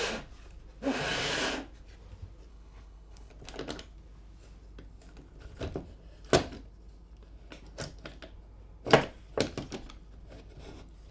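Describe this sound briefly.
Plywood jig being handled.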